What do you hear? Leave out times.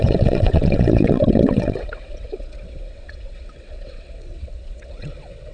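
Swimming-pool water heard through a camera's waterproof housing: muffled sloshing and gurgling, with several sharp knocks.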